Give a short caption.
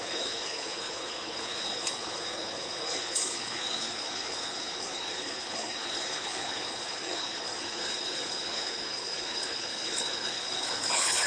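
Monarch metal lathe running with its workpiece spinning: steady machine noise with a high, steady whine on top.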